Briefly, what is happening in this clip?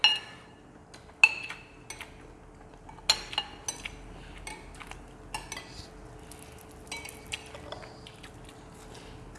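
Metal spoons and forks clinking and scraping against ceramic plates and bowls as two people eat, in scattered irregular clinks that ring briefly.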